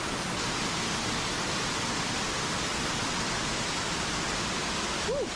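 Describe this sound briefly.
Water cascading over rocks in a forest stream near a waterfall: a loud, steady rushing.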